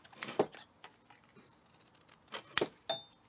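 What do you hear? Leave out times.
Large steel scissors snipping through a sheet of paper gasket material.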